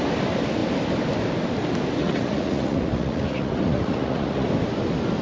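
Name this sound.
surf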